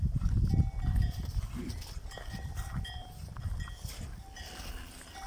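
Bells on a herd of grazing cattle clinking now and then as the cows walk through the pasture, over a low uneven rumble that is loudest in the first second or so.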